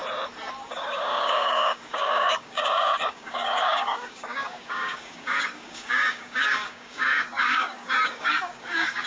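Several hens calling: longer drawn-out calls over the first four seconds, then a run of short calls about two a second.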